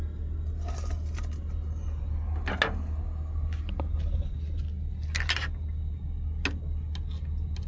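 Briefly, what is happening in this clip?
A steady low rumble with scattered short clicks and knocks, like utensils and crab shell against a plate.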